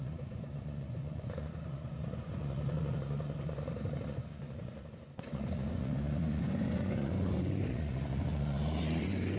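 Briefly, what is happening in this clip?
A group of motorcycles setting off one after another, engines idling in the background and rising in pitch as each bike accelerates away.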